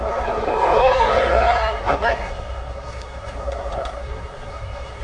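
A loud multi-tone whistle blast lasting about two and a half seconds, rising slightly as it starts, over the steady low rumble of a Chieftain tank's engine running.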